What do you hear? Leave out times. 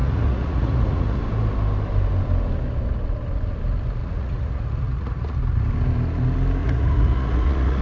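Motorcycle engine running at road speed under heavy wind rumble, its pitch rising and falling with the throttle through the bends.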